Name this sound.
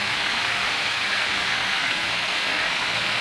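creek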